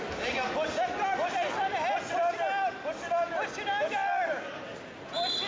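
Spectators and coaches shouting and talking over one another, a steady crowd hubbub of many voices. A short steady high-pitched tone sounds near the end.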